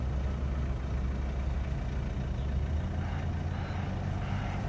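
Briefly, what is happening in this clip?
Steady low engine hum.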